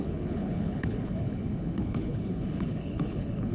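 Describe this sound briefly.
Red boxing gloves smacking focus mitts in a punch-mitt drill: about twenty sharp slaps at uneven intervals, several in quick one-two pairs. A steady low hum runs underneath.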